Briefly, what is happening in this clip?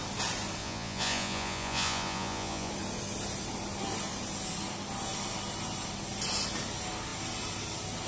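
Steady hiss and low electrical hum of a pipe fabrication shop with the welding arc off, broken by a few sharp metal clicks and knocks.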